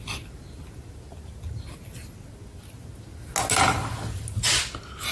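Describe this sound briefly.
Hands rubbing and pressing a soft clay slab over a plaster mold: faint rubbing and light ticks.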